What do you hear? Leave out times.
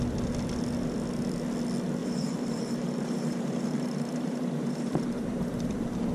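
Boat's electric trolling motor running steadily.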